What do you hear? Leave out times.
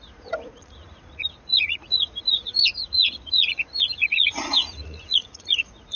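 Ducklings peeping in quick, high, repeated chirps.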